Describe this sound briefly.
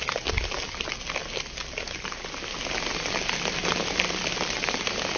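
Steady rain with a dense patter of drops.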